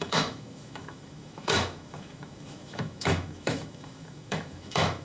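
Plastic retaining tabs of a dishwasher control panel clicking into the slots of the outer door panel as the panel is pushed into place: five sharp clicks, the loudest a little under two seconds in.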